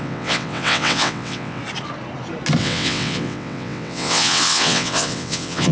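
Plastic cups of ice rattling and crinkling as they are picked out of a freezer chest, with a louder rush of noise about four and a half seconds in and a few dull knocks near the end.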